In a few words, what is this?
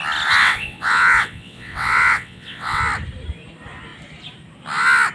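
crow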